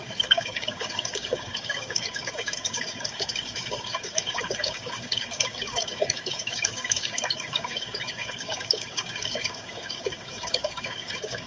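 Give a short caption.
Aquarium water trickling and splashing steadily, a constant patter of many small drips.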